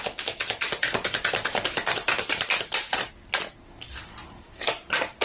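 A tarot deck being shuffled in the hands: a quick run of papery card clicks that breaks off about three seconds in, then a few more clicks near the end.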